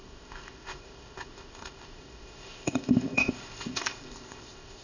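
Hands handling cardstock and pressing a glued panel onto a paper box card: scattered light taps and clicks, with a short cluster of knocks about two and a half seconds in.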